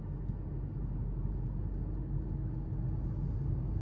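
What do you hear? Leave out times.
A car driving, heard from inside the cabin as a steady low road-and-engine rumble.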